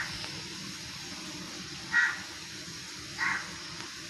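A crow cawing three times, short harsh caws, over the steady sizzle of an omelette frying in oil in a pan.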